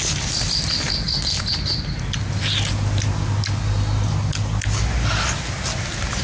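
Biting and chewing on a fire-roasted whole chicken, with scattered sharp crunchy clicks, over a steady low rumble. A high steady tone sounds for about a second and a half, starting about half a second in.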